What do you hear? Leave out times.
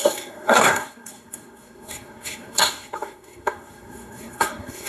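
Metal spoon clinking and scraping against a glass mixing bowl while stirring flour, in irregular strokes with a few sharper clinks.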